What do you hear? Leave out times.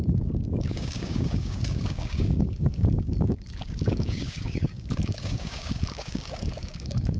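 Wind buffeting the microphone the whole time.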